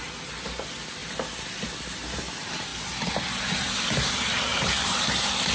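Chicken sizzling in a pan for pancit, the hiss growing steadily louder over the seconds, with scattered light clicks of a utensil stirring.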